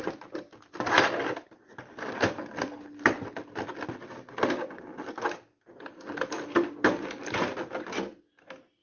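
Clear plastic blister tray handled and flexed by hand, crackling and clicking in irregular bursts.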